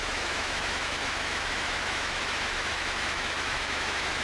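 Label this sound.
weir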